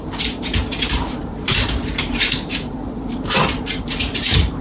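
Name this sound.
dog claws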